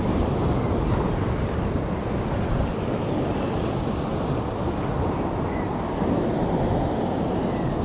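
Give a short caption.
Ocean surf breaking and washing over a rocky shore, swelling and easing as successive waves come in.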